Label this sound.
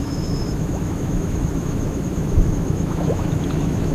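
insects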